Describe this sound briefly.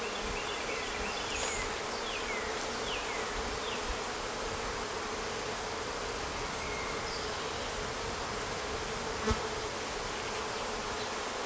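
A honeybee colony buzzing on the open frames of a hive: a steady, even hum throughout. A few light knocks and brief high chirps sound over it.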